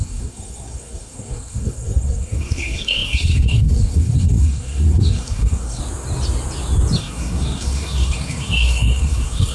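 Breeze buffeting the microphone in uneven gusts, with small songbirds chirping and calling from about two seconds in.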